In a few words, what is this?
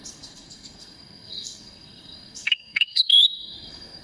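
bulbul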